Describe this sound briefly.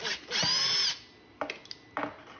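Cordless drill-driver backing screws out of a plastic leg joint in short trigger bursts, the motor whine rising and falling in pitch with each squeeze and release. Several brief spurts and clicks come first.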